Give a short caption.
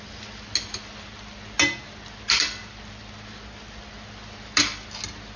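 Metal kitchen tongs clicking and tapping against a pan and each other: about five or six sharp, irregularly spaced clicks, over a low steady hum.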